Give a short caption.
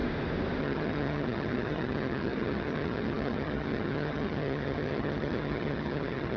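Montreal Metro MR-73 rubber-tyred train heard from inside the car while running at speed through a tunnel: a steady, even rumble with no change in level.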